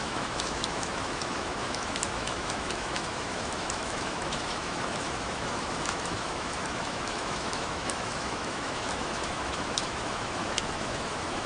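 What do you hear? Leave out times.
Recorded rain: an even hiss with scattered sharper drop ticks.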